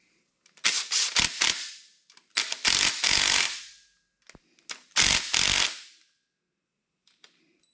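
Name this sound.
impact driver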